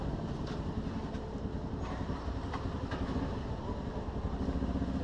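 Steady heavy engine rumble filling a ferry's steel vehicle deck, with a few sharp metallic knocks over it.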